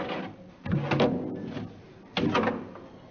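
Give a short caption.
A handful of irregular knocks and bangs, five or so, each with a short echo.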